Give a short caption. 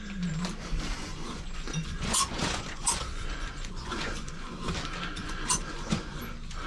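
Pipe cutter being turned around a thick aluminium bicycle fork steerer tube, giving irregular sharp clicks and creaks as its cutting wheel scores into the metal.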